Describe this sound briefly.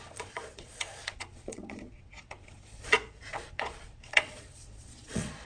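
Hand tools working on metal and plastic parts in a car's engine bay: irregular clicks, taps and short scrapes as fasteners and covers are worked loose.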